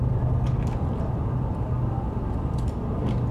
Every first Wednesday of the month the sound alarming sound of sirens goes off throughout the city of Prague as part of the public warning system. Set during WWII, the sirens serve as a general warning system, including for air raids.
This is a mono recording captured in the borough of Dejvicka, Prague.
Hlavní město Praha, Praha, Česká republika, 4 March, 12:00